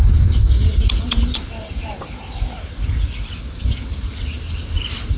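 Steady high-pitched chirring of insects, with low rumbling noise underneath and two sharp clicks about half a second in.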